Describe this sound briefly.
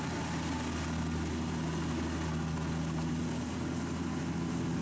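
Kubota DC-70 combine harvester running steadily while harvesting rice: its diesel engine and threshing machinery make a constant drone.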